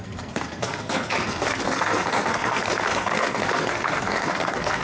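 Crowd applauding, dense clapping that breaks out about half a second in and then holds steady.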